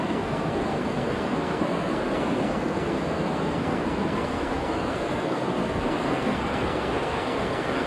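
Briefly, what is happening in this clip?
River whitewater rushing and splashing around an inflatable kayak running a riffle, with wind buffeting the microphone.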